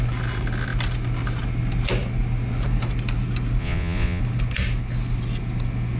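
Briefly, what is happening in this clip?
Scattered clicks and knocks of plastic and metal as a desktop computer's side cover is lifted off and the old mechanical hard drive is unplugged and worked out of its plastic drive caddy, over a steady low hum.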